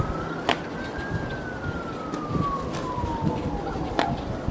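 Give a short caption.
An emergency vehicle's siren on a slow wail.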